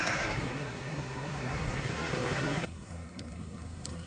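Tractor diesel engine running just after a cold start in frost, heard from inside the cab. About two and a half seconds in it gives way to a low, evenly pulsing idle, and a sharp click comes at the end.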